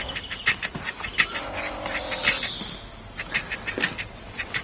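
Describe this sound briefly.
A young marten chattering: a rapid, harsh series of clicking calls in irregular runs, with a few higher squealing notes mixed in.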